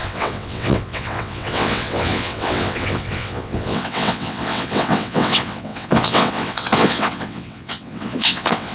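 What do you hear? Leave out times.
Indoor handling noises.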